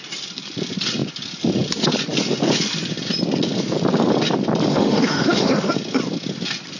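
Indistinct talking over the rumbling, clattering noise of a camera carried on a moving bicycle, with a few sharp clicks.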